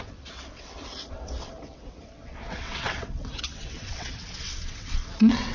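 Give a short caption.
Voices, mostly untranscribed speech.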